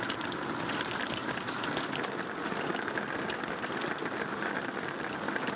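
Hail pelting down with heavy rain: a dense, steady patter crowded with sharp ticks of individual hailstones striking. The stones are large, about quarter-sized.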